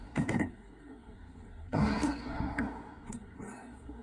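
Carburettor spacer plates and gaskets handled on a workbench: a couple of sharp clacks about half a second in, then a longer clatter as the pile of spacers is sorted through, with a few lighter clicks near the end.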